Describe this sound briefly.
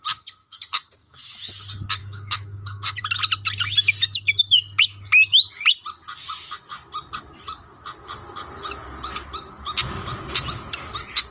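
Malaysian pied fantail singing.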